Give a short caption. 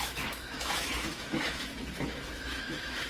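Two people crunching and chewing mouthfuls of dry saltine crackers, about ten crammed in at once, with irregular crackling and muffled, wet mouth noises.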